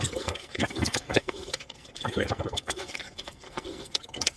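A ratchet wrench clicking in quick, irregular strokes as it turns the forcing screw of a pulley puller, drawing the stock pulley off the supercharger snout.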